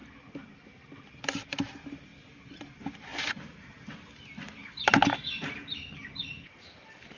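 Grapes being handled in a red plastic colander: a few scattered soft knocks and rattles, the loudest about four and a half seconds in, followed by a run of short high bird calls.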